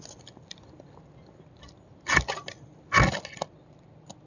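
Two short rasping scrapes of a ferro rod (fire steel) struck to throw sparks onto dry leaves used as tinder in a twig stove, about a second apart, the second one longer.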